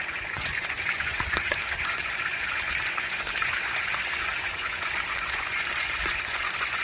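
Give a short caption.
Chicken pieces deep-frying in hot oil in a wok, a steady sizzle full of fine crackles. One sharp tap sounds late on.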